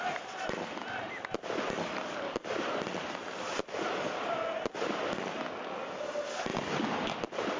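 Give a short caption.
Fireworks going off in many sharp, irregular bangs with crackling, over the voices of a crowd.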